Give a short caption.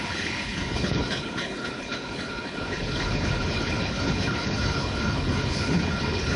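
Freight train cars rolling through a grade crossing with steady wheel-on-rail rumble and clatter and occasional high wheel squeal.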